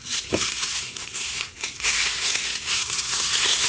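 Pink wrapper crinkling and rustling continuously as hands unwrap a small doll accessory.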